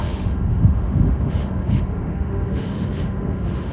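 Paint marker strokes on a freight car's steel side: a few short, scratchy strokes over a steady low rumble.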